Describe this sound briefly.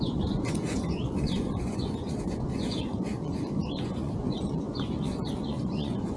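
Small songbirds chirping.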